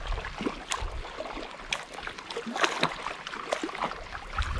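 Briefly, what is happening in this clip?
Lake water lapping and trickling close to the microphone, with many small irregular splashes and clicks.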